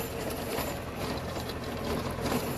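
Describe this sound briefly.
Farmtrac Atom 26 mini tractor's Mitsubishi three-cylinder diesel engine running steadily under heavy load, driving a Shaktiman 20-blade gear-drive rotary tiller (rotavator) that churns through sunn hemp, with a fast mechanical rattle over the engine drone. The load pulls the engine down from its set 1800 rpm to about 1600.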